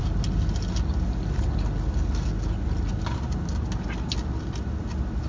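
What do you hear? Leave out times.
Steady low rumble of a car idling, heard from inside its cabin.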